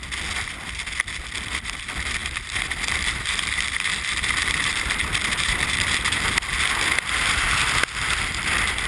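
Gale-force wind buffeting an action camera's microphone: a loud, steady rushing hiss over a low rumble, with a few brief knocks.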